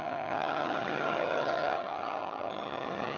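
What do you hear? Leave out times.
Indistinct shouts and calls from players, with the futsal ball being kicked and bouncing on the wooden floor, echoing in a large sports hall.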